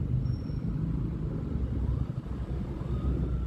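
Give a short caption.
Steady rumble of wind on the microphone and the engine of a Honda Click 125i scooter being ridden.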